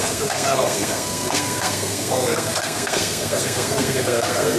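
Pieces of pork sizzling in a frying pan on a portable gas hob, with a few sharp clinks of a metal utensil against the pans as the food is stirred.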